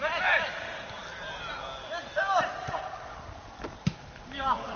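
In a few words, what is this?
football players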